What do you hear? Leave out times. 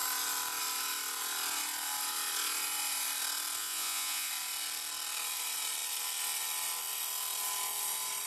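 Wood lathe spinning a large oak crotch blank while a gouge cuts into it: a steady hissing cut over the machine's running noise.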